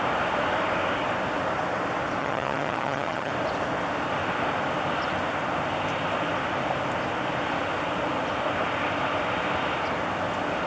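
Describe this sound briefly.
Steady city background din: an even rumble of distant traffic with a faint, constant low machinery hum.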